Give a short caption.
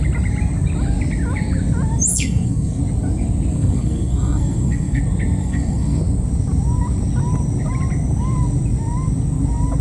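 Outdoor ambience over wet grassland: a steady low rumble and a high steady whine, with birds calling.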